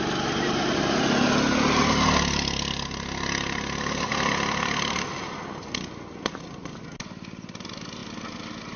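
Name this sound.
go-kart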